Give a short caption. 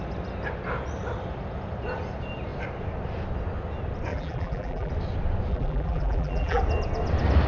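Freight train running.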